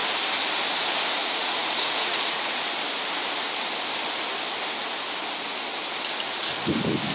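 Steady rain falling, an even hiss. A few soft low thumps near the end.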